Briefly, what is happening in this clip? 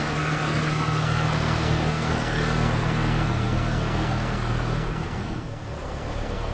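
Cars driving past in slow street traffic, one after another, their engines running at low revs.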